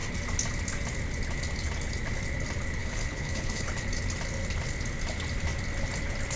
Waters Edge - Severe Warned Storm Part 2
A line of severe warned storms came across the metro in the evening which put us under a Sever Thunderstorm warning and a Tornado warning for the adjacent county. The outdoor warning sirens can be heard early in the recording for the Severe Thunderstorm warning and then later from the adjacent county for the tornado warning. Rainfall rates at the beginning of the storm were measured by my weather station at 8.6 inches per hour and we got about 1.25 inches in a half hour. Luckily we didn't get much wind so there was no damage.